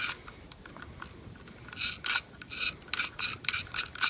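Several short, faint plastic scrapes and rubs, irregularly spaced, as a piece of toy food is worked against the plastic jaws of a toy robot dinosaur.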